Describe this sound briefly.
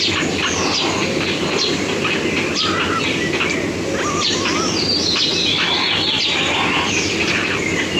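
Wild birds calling: house sparrows chirping over and over, with woodland birdsong behind them.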